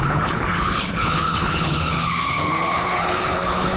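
Drag car launching from the start line with a long tyre squeal, its engine note climbing steadily as it accelerates away down the strip.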